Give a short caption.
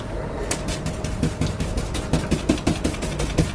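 Paintbrush dabbing polyester resin into fibreglass chopped strand mat over a polystyrene block: a quiet, rapid run of soft taps and pats as the mat is wetted through.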